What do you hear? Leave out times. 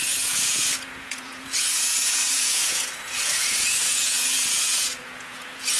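Electric motor and gears of a radio-controlled plow truck whining in long stretches.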